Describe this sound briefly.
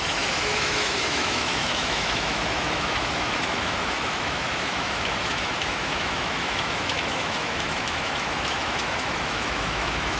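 Heavy rain pouring steadily onto a paved street and trees.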